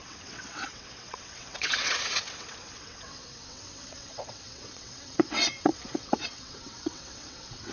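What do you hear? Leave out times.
Cleaver knocking on a wooden chopping board as galangal root is sliced.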